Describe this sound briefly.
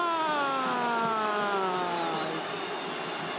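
A sports narrator's long held goal cry over stadium crowd noise.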